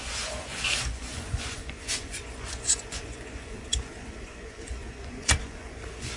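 Light clicks and scrapes of an air rifle's metal trigger-housing frame and receiver being fitted together by hand, with one sharp click and then a short clatter near the end.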